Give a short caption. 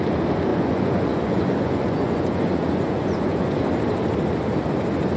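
Steady rushing ambient noise, with a few faint high clicks and a brief faint chirp.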